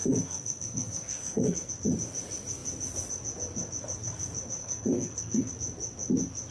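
A cricket chirping in a rapid, even high-pitched pulse of about eight chirps a second. Under it are faint, soft, irregular strokes of a marker writing on a whiteboard.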